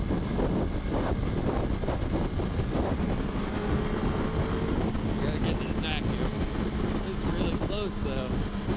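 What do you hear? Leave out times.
Yamaha R1 sport bike's inline-four engine running at highway speed under heavy wind noise on the camera microphone.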